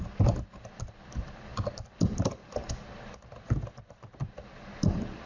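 Typing on a computer keyboard: irregular runs of key clicks with short pauses between them, a few strokes much louder than the rest.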